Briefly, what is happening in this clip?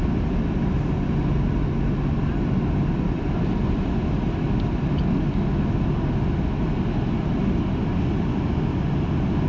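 Steady cabin noise inside a Boeing 737-800 on the ground: its CFM56-7B jet engines running at idle, an even low rumble that does not rise or fall.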